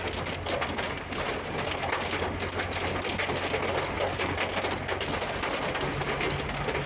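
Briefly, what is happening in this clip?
Heavy rain and hail pelting the roof and windscreen of a Ford Ranger pickup, heard from inside the cab as a dense, steady patter.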